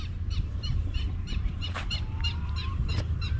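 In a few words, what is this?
bird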